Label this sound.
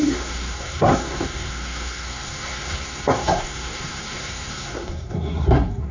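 water tap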